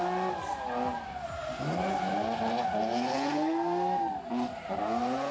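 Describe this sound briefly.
BMW Z3 drifting: its engine revs rise and fall again and again while the tyres squeal continuously.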